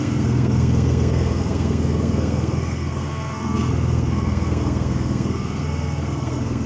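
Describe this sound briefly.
Hydraulic chopped-hay bagging baler running: a steady machine hum from its motor and conveyor that swells louder and eases off several times.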